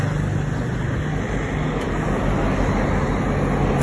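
Steady low rumble of road traffic, heard muffled, with rubbing and handling noise as the phone is held against a hand.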